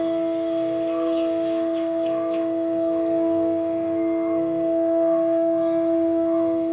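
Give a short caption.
Bansuri bamboo flutes sustaining one long, steady note in the alap of raag Parmeshwari.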